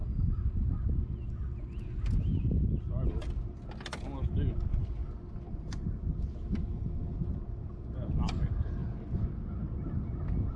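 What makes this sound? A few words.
trolling motor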